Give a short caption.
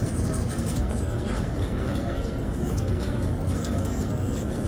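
Hummingbirds giving short, high chip and squeak calls, scattered all through, over a steady low rumble.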